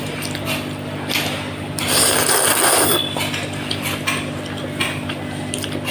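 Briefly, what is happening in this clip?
Metal fork clicking and scraping on a plate while noodles are eaten, with short sharp clicks throughout.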